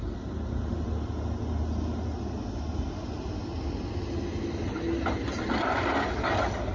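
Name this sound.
hydraulic breaker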